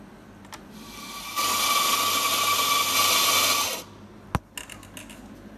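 Electric espresso grinder running for about two and a half seconds with a steady whine as it grinds coffee into a portafilter, stopping suddenly. Soon after comes one sharp knock, then a few light clicks.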